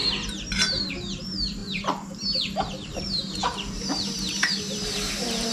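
Free-ranging young chickens peeping over and over in short, high, falling chirps, with a few lower clucks near the end.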